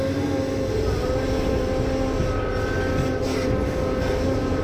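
Cat 390F excavator's C18 diesel engine running hard under load, with a steady whine from the hydraulic pumps that shifts slightly in pitch as the controls are worked.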